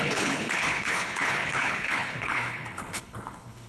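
Table tennis ball going back and forth in a fast doubles rally, sharp clicks off the rubber bats and the table about three times a second. The rally stops about two and a half seconds in, leaving only a few fainter taps.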